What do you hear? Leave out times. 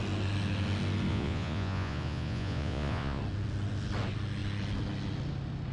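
ATV engine running under throttle while riding over sand dunes, its pitch rising and falling with the throttle, with wind noise on the microphone.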